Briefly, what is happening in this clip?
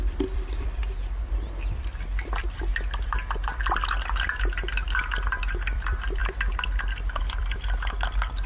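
Water bubbling in a small pot of eggs on a portable butane camp stove, with dense crackling pops of the boil over a steady low hum.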